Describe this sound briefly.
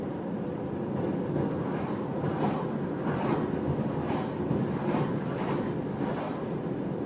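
Road and tyre noise of a car driving along a highway, heard from inside the cabin.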